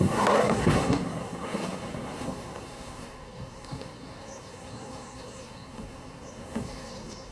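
Canoe hull scraping and knocking as it is hauled out of the water onto a grassy bank, loudest about half a second in. Later a bird chirps in short runs, and there are a couple of light knocks near the end.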